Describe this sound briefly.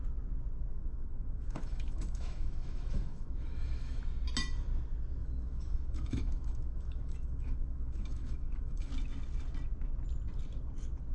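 Metal fork clinking and scraping on a ceramic plate of french fries, with scattered small clicks and the rustle of manga pages being turned.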